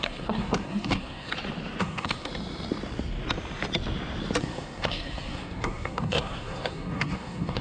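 Cross-country skiing: ski pole tips plant with sharp clicks about twice a second into thin snow over pavement, under a steady hiss of Fischer Twin Skin skis scraping and gliding on the snow.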